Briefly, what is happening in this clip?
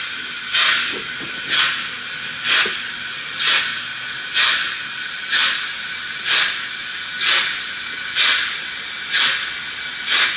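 Sound decoder of a Märklin/Trix BR 96 Mallet model steam locomotive playing steam exhaust chuffs through its small speaker.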